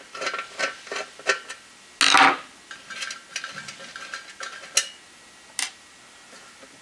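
Phillips screwdriver backing the center screw out of a metal exercise-wheel hub: a run of small, irregular metallic clicks and ticks. One sharp, louder knock about two seconds in, then a few light clicks.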